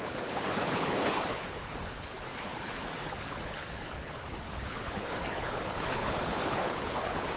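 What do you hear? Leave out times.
Sea water washing along the hull of a sailboat under sail, a steady rush that swells into louder surges a few times.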